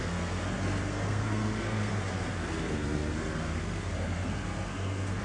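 Pickup truck engine running steadily at low speed while towing a trailer float, a loud low hum.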